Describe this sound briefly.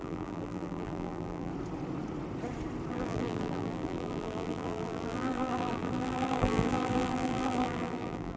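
Honey bees buzzing close by.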